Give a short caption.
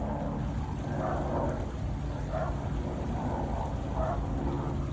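Running water splashing and gurgling in an irregular patter, over a low steady hum.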